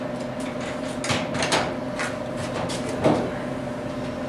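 Scattered clicks and metallic clunks of a hand-operated standing seam seaming tool being fitted and locked onto the seam of a metal roof panel, the loudest about three seconds in. A steady low hum runs underneath.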